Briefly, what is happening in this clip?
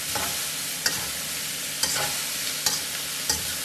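Pork belly and vegetables sizzling in a hot wok, a steady frying hiss, with scattered clinks and scrapes of a metal slotted spatula against the wok as the food is tossed.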